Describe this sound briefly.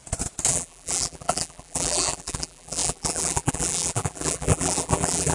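Irregular scratchy rustling in short bursts: a shoe rubbing a Dalmatian's belly fur while the dog wriggles on its back in the grass.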